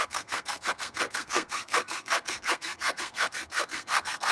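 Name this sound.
bow saw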